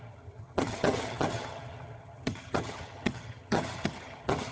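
A 192-shot firework compound cake firing in quick succession: about nine sharp bangs at uneven intervals of a third of a second to a second, each with a short echo, as its shots launch and burst.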